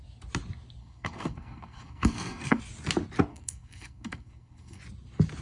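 A rigid perfume presentation box being handled: about seven irregular light knocks and taps as it is tipped over, set down and picked up again, with long nails clicking against its surface.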